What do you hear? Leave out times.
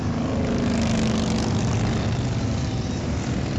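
A group of motorcycles riding past close by on the road, their engines running loud and steady, with one engine note swelling as a bike goes by.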